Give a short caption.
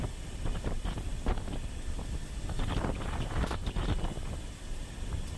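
Wind buffeting the microphone of a camera on a moving vehicle, in irregular gusts over a steady low rumble of the ride.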